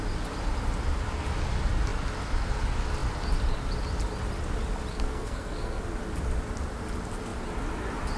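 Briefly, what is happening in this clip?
Distant drone of a high-speed passenger ferry's engines as it comes into harbour, over an uneven low rumble. Faint short high chirps sound now and then.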